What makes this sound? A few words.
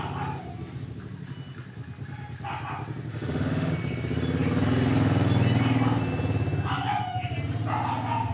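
vehicle engine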